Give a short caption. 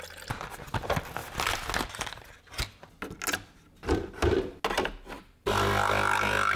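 Plastic clicks and knocks from handling a Nespresso capsule machine, loading a capsule and closing the lever.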